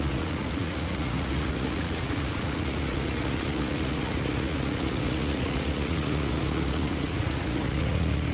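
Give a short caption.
Several ATV (quad bike) engines running as the quads drive through a shallow rocky stream, with water rushing and splashing under the wheels.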